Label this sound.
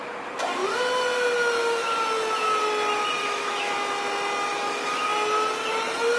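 bin lifter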